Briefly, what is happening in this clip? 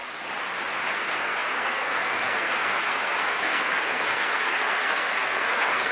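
Audience applauding.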